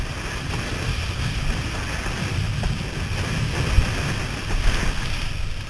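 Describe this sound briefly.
Wind buffeting the microphone while a windsurf board planes over choppy water, with a steady rumble and the hiss of water rushing past. A few sharp thumps break through.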